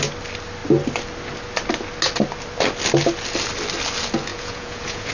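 Hands handling a metal Yu-Gi-Oh! trading card tin: a string of irregular clicks, taps and crinkles, over a faint steady hum.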